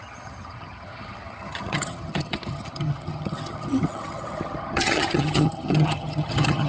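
Footsteps crunching on a loose gravel and stone path: uneven steps starting about one and a half seconds in, with a louder cluster of crunches around five seconds.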